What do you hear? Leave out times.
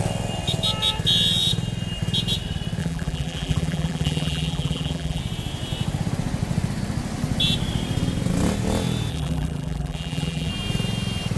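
Stop-and-go road traffic: engines idle with a steady low rumble while several vehicle horns sound.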